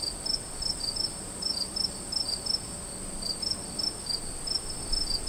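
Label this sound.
chirping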